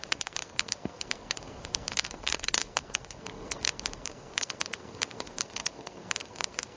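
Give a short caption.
Small wood campfire of dry sticks crackling with dense, irregular pops as it burns up from a freshly lit tinder bundle, not yet down to a bed of embers.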